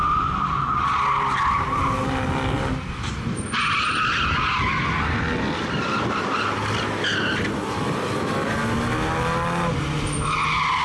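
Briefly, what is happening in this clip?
Opel Astra GSI rally car driven hard through corners, its engine revving up and falling back through gear changes, with tyres squealing in the bends.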